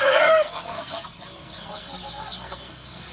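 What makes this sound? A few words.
rooster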